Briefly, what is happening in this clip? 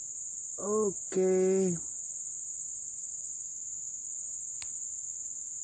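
Steady, unbroken high-pitched chirring of insects.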